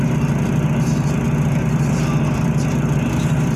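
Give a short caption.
Inside a diesel passenger train running at speed: the steady drone of its underfloor engine and the rumble of wheels on the rails.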